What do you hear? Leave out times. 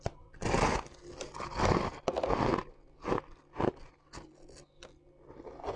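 Close-up crunching of someone biting into and chewing a frosty block of layered pink-and-white ice: dense crackling crunches throughout, with a few louder, longer bites among them.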